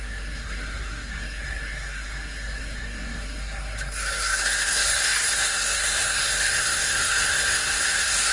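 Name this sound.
bench grinder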